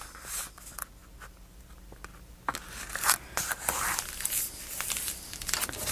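Sheets of paper rustling and sliding against each other and over a cutting mat as they are handled, in short scattered bursts, quieter in the first half.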